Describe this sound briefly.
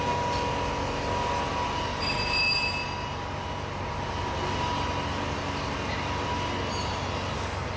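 Steady workshop machine hum with a constant high whine.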